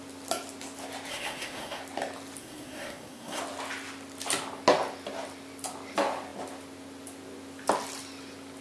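Kitchen knife slicing raw chicken on a plastic cutting board, with scattered knocks of the blade on the board and of meat pieces going into a metal saucepan. A steady faint hum runs underneath.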